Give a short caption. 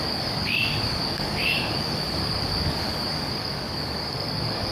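A steady high-pitched chorus of insects over a low background rumble.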